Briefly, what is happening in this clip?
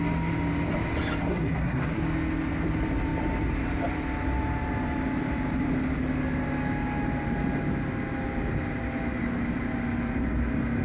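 Inside a JR Kyushu 103 series (1500 subseries) electric train car, heard over track rumble: the traction motor and gear whine is steady, several tones together, slowly dropping in pitch as the train loses speed.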